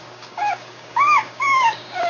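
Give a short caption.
Jack Russell terrier puppies whimpering, with short high squeaks that come in scattered clusters and rustling bedding in between.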